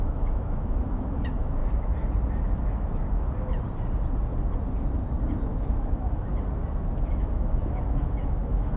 Tineretului Park, București, Romania - Winter Early Evening Ambience in Tineretului Park
A stroll through Tineretului Park in the early evening of January 21st, 2019: nature sounds combined with traffic hum in the background, police & ambulance sirens, close footsteps and voices of passerby. Using a SuperLux S502 ORTF Stereo Mic plugged into Zoom F8.